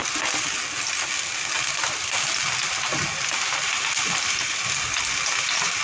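Marinated chicken and red onion skewers sizzling in a hot oven: a steady hiss with scattered sharp crackling pops.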